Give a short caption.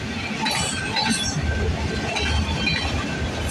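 Freight cars of a passing train rolling by at close range: a continuous clatter of steel wheels on rail, with frequent sharp metallic clinks and clanks from the cars.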